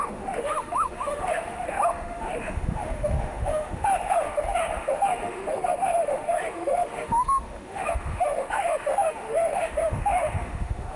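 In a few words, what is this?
dog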